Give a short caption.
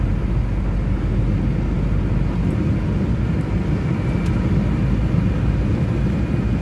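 Steady engine and road noise heard from inside a car's cabin while it drives at speed.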